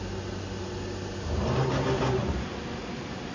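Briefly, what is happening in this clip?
Omnitech Chief 5x12 flat-table CNC router running with a steady low hum.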